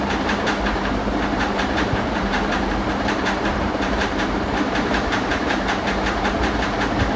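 Steady machine-like running noise with a rapid, even ticking, about five ticks a second, over a low hum.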